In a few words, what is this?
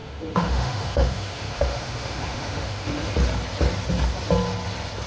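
frying food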